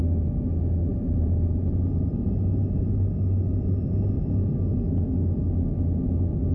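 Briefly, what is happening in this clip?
Cabin noise inside a CRJ200 regional jet on approach: a steady rumble of airflow and of the rear-mounted GE CF34 turbofans, with a constant engine whine.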